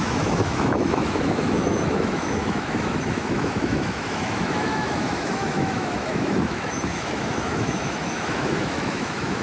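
Wind buffeting the microphone over a steady wash of surf breaking on the beach.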